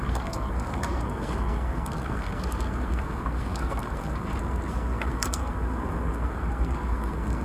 Vltava river ripples on the landing stage, U Ledáren, Praha, Czechia - Vltava ripples on the landing stage
With normal ears it is rather difficult to hear the river Vltava at Braník as traffic noise from the autobahn on the opposite bank continuously drowns out most quieter sounds including water ripples, rowing boats and kayaks. However, at some spots small waves breaking on stones at the river's edge are audible. Here the landing stage creates water eddies and gurgles that are audible. At the end the wind ruffles the microphones.